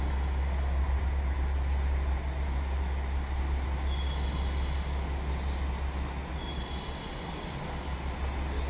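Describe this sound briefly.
Ainokaze Toyama Railway 521 series electric train pulling out, its cars rumbling and clattering past over the rails.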